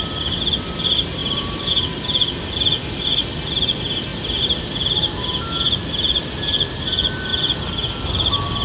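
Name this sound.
insects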